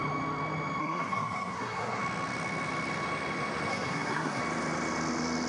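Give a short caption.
Sirens of antique fire trucks passing in procession. A truck's horn sounds as a ladder truck goes by.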